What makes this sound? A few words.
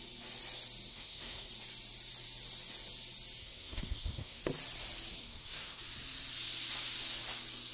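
spray gun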